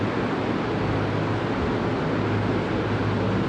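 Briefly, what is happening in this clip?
Steady low hum with a constant hiss underneath, unchanging throughout.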